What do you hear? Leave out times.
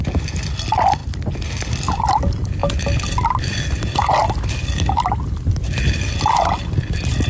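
White beans dropped into a water-filled clay pot, plopping into the water one or a few at a time, with beans clicking against the ceramic plate they slide off.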